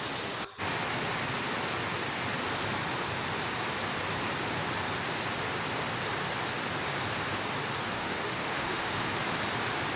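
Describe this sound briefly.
Heavy rain falling steadily, pouring off a corrugated sheet roof edge and splashing onto a flooded concrete yard.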